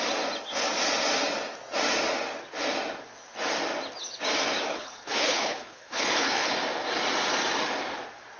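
Hot air balloon's propane burner firing in repeated blasts of roaring hiss, about eight short bursts with brief gaps, the last one held for about two seconds.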